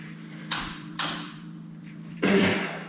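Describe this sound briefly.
Metal knocks and clunks as the steel pin is worked out of the rod end of an excavator's stick cylinder.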